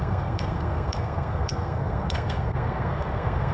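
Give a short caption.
GE U20-type diesel-electric locomotive running, a steady low rumble.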